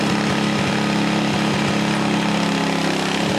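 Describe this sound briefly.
A large engine running steadily at a water main repair site, with brief voices over it now and then.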